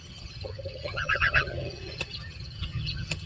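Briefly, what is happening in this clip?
Goose grazing, with a few sharp clicks as its bill plucks grass.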